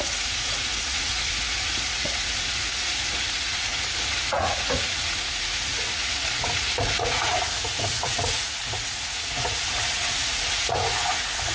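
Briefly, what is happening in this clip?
Shrimp and green onions sizzling in hot oil in a frying pan while a metal spoon stirs them, scraping and clinking against the pan now and then.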